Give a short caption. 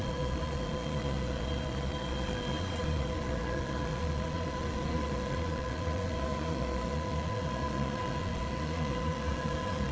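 UH-1 'Huey' helicopter heard from inside its cabin as it lifts off: the steady whine of its turboshaft engine and drivetrain over the low throb of the main rotor.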